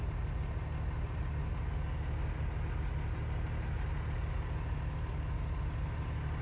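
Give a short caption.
Cummins ISX diesel engine of a 2008 Kenworth W900L, heard from inside the cab, running steadily at low revs.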